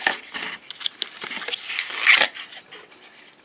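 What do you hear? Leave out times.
Hands opening a small cardboard product box and handling what is inside: cardboard scraping and rustling, the wrapping crinkling, and several sharp clicks and knocks as the flaps and inner tray move.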